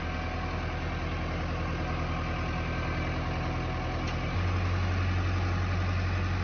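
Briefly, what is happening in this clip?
Mahindra Arjun NOVO 4x4 tractor's diesel engine idling steadily.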